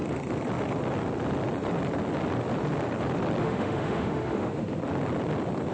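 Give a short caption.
Steady wind rushing over the microphone of a moving motorcycle, with the motorcycle's engine running underneath.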